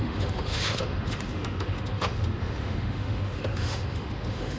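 Steady low background rumble, with a few faint light clicks or rustles about one, two and four seconds in.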